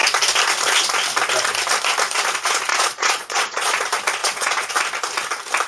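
Audience applauding: clapping starts suddenly and thins out near the end.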